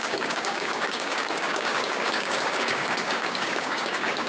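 Crowd applauding, many hands clapping at once in a steady dense patter.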